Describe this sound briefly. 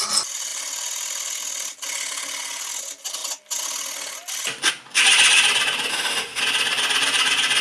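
A drill press boring through the wooden handle scales on a steel cleaver tang.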